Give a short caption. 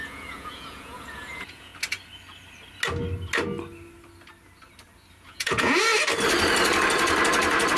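Narrowboat's inboard diesel engine starting.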